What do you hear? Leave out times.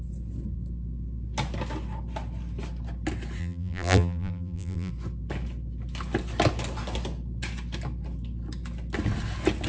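Groceries being unpacked on a kitchen counter: packages clicking and knocking as they are set down and plastic packaging rustling, over a steady low hum.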